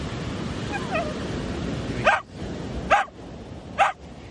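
A dog barking, three short sharp barks about a second apart starting a little after halfway, over the steady wash of surf.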